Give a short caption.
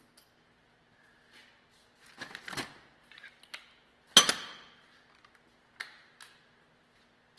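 Scattered metal clinks and knocks of tools and parts being handled.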